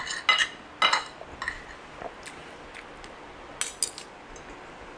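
A metal spoon and fork clinking and scraping on a plate as food is cut and scooped: a scatter of sharp clinks, busiest in the first second and again about four seconds in.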